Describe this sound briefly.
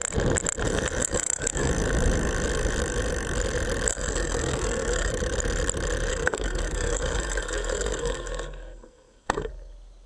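Rushing wind and tyre noise from a road bicycle on a fast descent, with a seatpost-mounted camera rattling constantly in its strap.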